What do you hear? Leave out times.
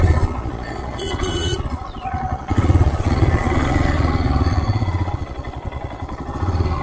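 Motorcycle engine running while riding along a town road, its note rising and falling with the throttle.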